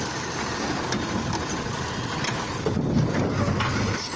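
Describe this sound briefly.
Automated side-loader garbage truck working at the curb: engine and hydraulics run as the arm tips a trash cart into the hopper and sets it back down.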